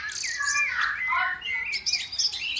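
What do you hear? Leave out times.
Many small birds chirping and twittering continuously in quick, overlapping calls.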